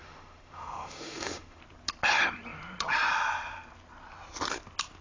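Slurping a spoonful of hot kimchi-jjigae stew broth, in several short breathy bursts, with a few small sharp clicks.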